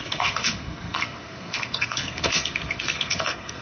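Computer keyboard being typed on: faint, irregular key clicks in quick runs as a short command is entered, stopping near the end.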